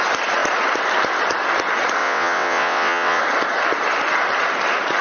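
Audience applauding: dense, steady clapping that begins to ease off near the end.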